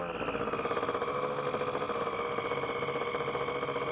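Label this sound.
ultralight aircraft engine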